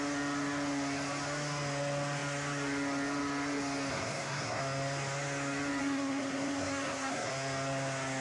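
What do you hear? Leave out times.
Motorcycle engine held at high, steady revs while the rear wheel spins in the dirt.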